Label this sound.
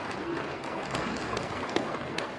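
applause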